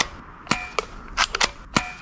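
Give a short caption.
Cheap spring-powered airsoft pistol, a silver M9 replica, cocked by hand and fired over and over.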